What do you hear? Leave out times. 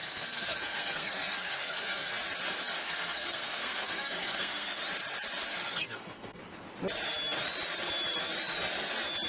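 High-speed dental handpiece with a diamond bur running at a steady high whine while cutting the proximal side of an upper central incisor, its pitch dipping repeatedly as the bur bears on the tooth.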